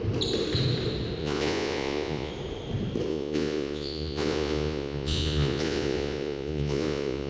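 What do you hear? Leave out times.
Squash rally: a squash ball struck by rackets and smacking off the court walls in a steady run of sharp, echoing hits, with sports shoes squeaking on the wooden floor between shots.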